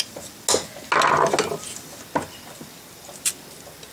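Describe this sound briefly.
Metal clinks and knocks from an old cast-metal two-barrel Autolite carburetor and a screwdriver being handled and turned over on a wooden workbench, coming in scattered clusters.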